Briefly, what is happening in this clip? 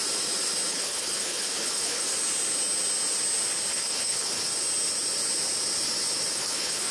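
PST Jets turbine power generator, a small gas turbine driving an alternator, running steadily: a loud continuous jet rush with a thin high whine held at one pitch.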